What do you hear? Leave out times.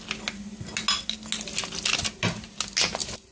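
Irregular clicks, clinks and light knocks of a utensil and hands against a plate while sandwiches are assembled.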